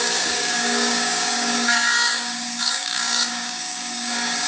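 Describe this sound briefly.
Router with a 1/4-inch cutter running steadily.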